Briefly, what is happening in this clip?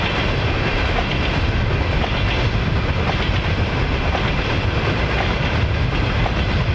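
A train of empty oil tank cars rolling past, a steady rumble with the wheels clicking over the rail joints.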